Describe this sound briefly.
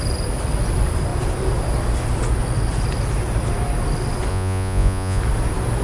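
Steady high-pitched chirring of insects.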